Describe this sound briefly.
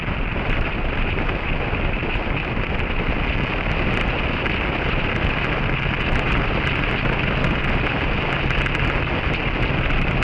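Motorcycle on the move, heavy wind buffeting the microphone over the steady engine note, which shifts pitch a few times as the speed changes.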